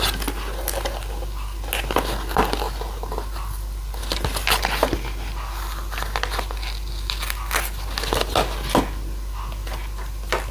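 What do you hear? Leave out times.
Washi tape being peeled slowly off white card stock: irregular small papery crackles and ticks, with a few louder snaps.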